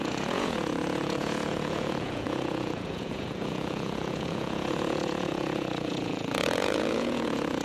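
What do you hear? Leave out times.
Dirt bike engine running under load, its pitch rising and falling with the throttle, heard from the rider's helmet camera.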